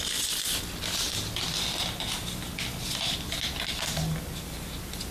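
Pieces of newspaper rustling and crinkling as they are pressed by hand around a paste-coated glass jar, in short irregular rustles, loudest about half a second in.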